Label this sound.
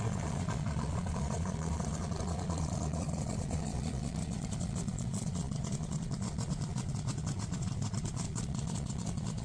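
race car engine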